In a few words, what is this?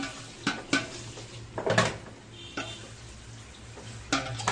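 cooking pot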